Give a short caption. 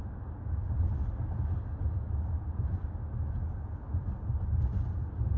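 Steady low road and tyre rumble of a 2024 Toyota RAV4 Limited driving along, with a few faint clicks.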